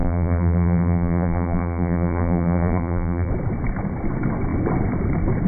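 Small waves lapping and washing over a pebble shore, a steady splashing wash of water over stones.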